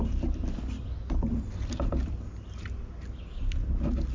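Fillet knife working a catfish fillet off its skin on a wooden board: short scraping and sliding strokes of the blade, over a steady low rumble.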